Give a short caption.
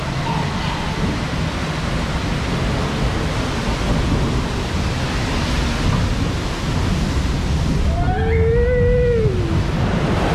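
Log flume ride: the log boat moving through its water channel with a loud, steady rush of churning water and splashing.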